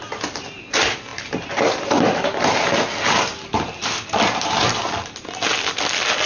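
Crinkling of a Funko Mystery Minis blind box's foil pouch as it is pulled from its cardboard box and torn open by hand, in irregular rustling bursts starting about half a second in.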